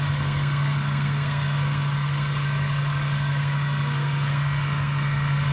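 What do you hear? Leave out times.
2006 GMC pickup's LBZ Duramax 6.6-litre V8 turbodiesel idling steadily, heard at the exhaust tip, still running cold shortly after a cold start.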